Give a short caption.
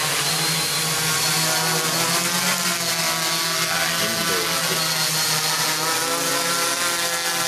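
Quadcopter's electric motors and propellers humming steadily in a hover, the pitch wavering gently up and down as the rotors adjust their speed.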